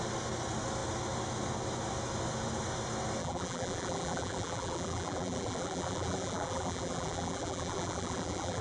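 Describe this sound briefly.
Gravity-feed spray gun hissing steadily as it sprays finish onto a guitar body.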